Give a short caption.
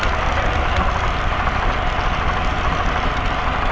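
Model train running along the layout track, a steady mechanical running noise from the locomotive and wheels on the rails.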